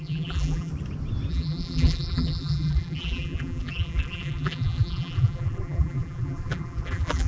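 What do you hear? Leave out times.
Songbirds singing in several short phrases of quick repeated chirps, over a steady low outdoor rumble.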